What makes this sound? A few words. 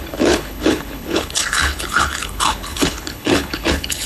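ice chewing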